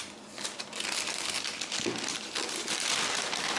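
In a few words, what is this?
wrapping paper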